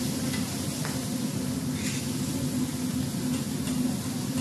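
Meat and seafood sizzling on a hot teppanyaki steel griddle, a steady hiss over a low hum, with a few faint clicks of the chef's knife and fork against the plate.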